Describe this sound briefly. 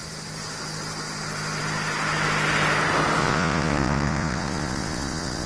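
A car drives past.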